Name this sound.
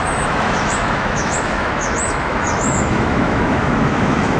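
jet engine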